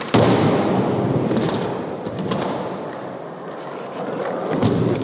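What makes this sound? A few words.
skateboard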